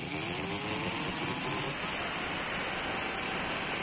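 Power drill spinning up with a rising whine, then running steadily as its bit drills through the thin sheet-metal case of an ATX power supply.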